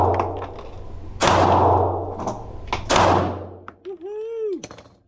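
Taurus Spectrum .380 ACP pocket pistol fired three times, about a second and a half apart, each shot echoing in an indoor range. Then a brief rising-and-falling tone, and a click at the very end.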